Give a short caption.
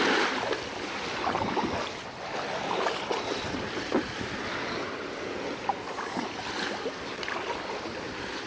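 Water splashing and lapping against a kayak, with wind on the microphone.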